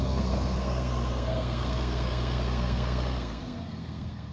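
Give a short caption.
JCB backhoe loader's diesel engine working under load.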